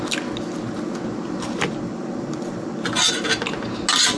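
A metal spoon scraping and clinking in an escargot dish: faint clicks, a short scrape about three seconds in and a louder scrape near the end.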